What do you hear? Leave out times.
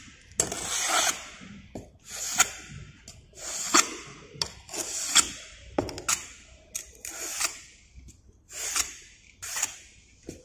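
Moulder's trowel scraping across rammed moulding sand to smooth and finish the mould surface.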